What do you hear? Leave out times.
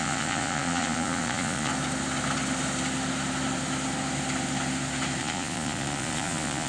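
Sakpattana KM-AMT tracked corn combine harvester running steadily while harvesting standing corn.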